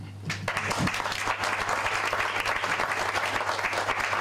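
Audience applause breaking out about half a second in, with many hands clapping steadily.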